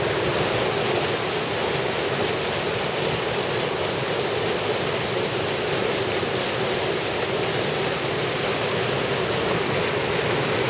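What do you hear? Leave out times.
Mountain headwater stream rushing down a small cascade over bedrock: a steady, loud rush of water.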